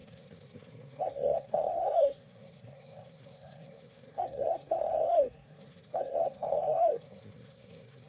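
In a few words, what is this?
dove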